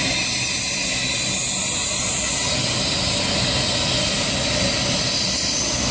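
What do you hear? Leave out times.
Medevac helicopter's turbine engines and rotor running with a loud, steady rush.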